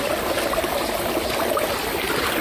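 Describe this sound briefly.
Shallow rocky mountain stream trickling and splashing over stones and gravel, a steady rush of water.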